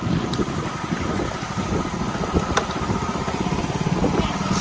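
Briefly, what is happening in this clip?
Wooden river boat's engine running steadily, a fast even pulse that carries on throughout as the boat is under way.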